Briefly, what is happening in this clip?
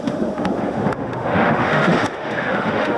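Wind rushing over an action camera's microphone during a fast mountain-bike descent on a dirt trail, mixed with tyre noise and the bike rattling over bumps.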